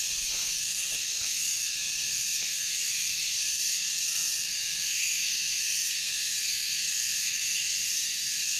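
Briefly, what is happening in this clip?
Steady chorus of forest insects, several high buzzing tones held together.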